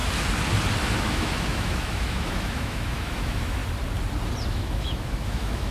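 Small waves washing onto a beach in a steady hiss, with wind rumbling on the microphone.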